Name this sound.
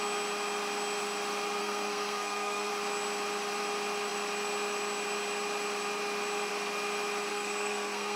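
machine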